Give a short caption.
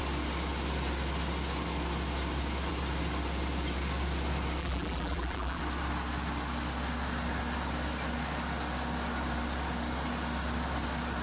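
Tractor's diesel engine running steadily under load while pulling a disc harrow across the field, heard from inside the cab as a constant low drone.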